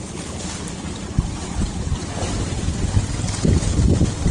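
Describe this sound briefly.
Wind buffeting the microphone at sea, a low rumbling noise over a faint steady low hum.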